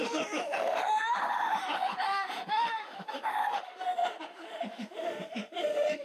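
People laughing hard and without a break, in quick repeated bursts of laughter.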